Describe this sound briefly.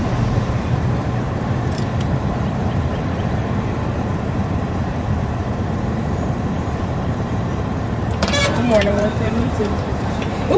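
Steady low rumble of a car engine running, heard from inside the car's cabin.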